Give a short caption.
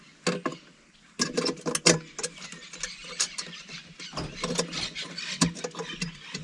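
Clicks and plastic knocks of a Triumph Tiger 800 headlight, as an H4 halogen bulb is pushed into the headlight housing and its retaining clips are snapped into place.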